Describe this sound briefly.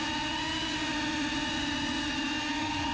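GEPRC CineLog 35 cinewhoop drone's motors and propellers buzzing steadily at a nearly constant pitch, heard close up from its onboard camera.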